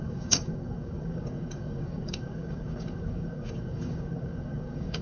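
Gao Studio Magnetic Master 2.0 magnetic fidget being handled: one sharp click about half a second in, then a few fainter clicks at irregular intervals, over a low steady background hum.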